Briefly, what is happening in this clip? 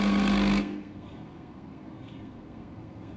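DeLonghi Dedica espresso machine's vibration pump buzzing as it pulls a shot into the cup.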